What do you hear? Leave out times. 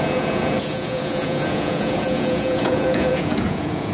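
MTR Island Line M-Train pulling out of a station, heard from inside the car: steady motor tones over wheel and track noise as it accelerates into the tunnel.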